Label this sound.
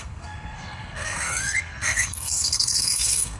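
monkey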